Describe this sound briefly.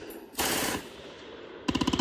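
MG-42 machine guns firing at about 1,500 rounds a minute.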